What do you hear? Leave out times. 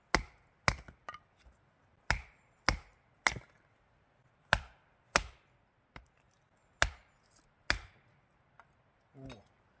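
A blade chopping into wood.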